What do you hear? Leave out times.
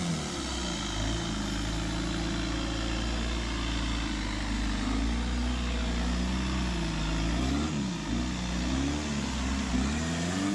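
Off-road 4x4 engine under load.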